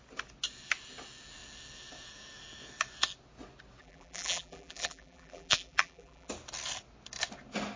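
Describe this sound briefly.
Konica SIII rangefinder camera being worked by hand: clusters of sharp mechanical clicks from its leaf shutter and levers.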